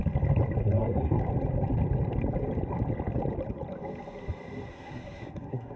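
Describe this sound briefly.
Scuba diver breathing through a regulator underwater.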